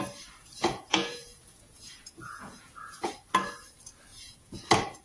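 Wooden spatula stirring grated coconut being dry-roasted without oil in a nonstick kadai, with about six sharp knocks and scrapes against the pan.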